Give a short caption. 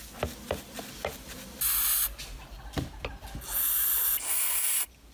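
Hand tools scraping and clicking against a rusty metal alarm clock case.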